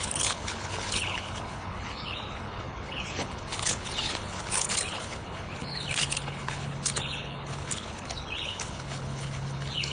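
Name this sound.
scissors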